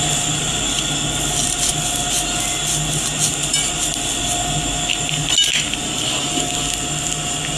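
Garlic bread handled and torn on a ceramic plate: faint scattered clicks, with a short cluster of crisp clicks a little past the middle, over a steady low hum.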